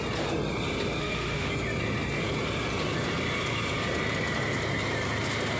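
A motorcycle tricycle on the move, heard from its sidecar: steady engine and road rumble mixed with wind noise.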